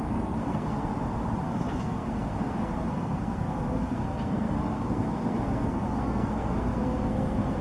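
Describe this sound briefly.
Steady low rumble of road and parking-lot traffic, with a few faint short chirps.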